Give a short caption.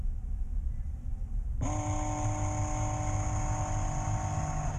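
Low, steady rumble of a vehicle driving slowly on a paved forest road, with wind buffeting the microphone.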